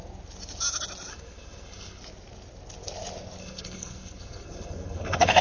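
A lamb bleating: one high, quavering bleat about four and a half seconds in, with a fainter short call about half a second in.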